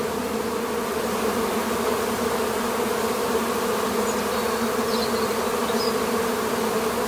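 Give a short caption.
Steady, dense buzzing of a large honey bee swarm massed on and around a hive as the bees move inside.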